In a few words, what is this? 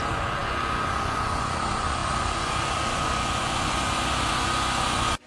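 engine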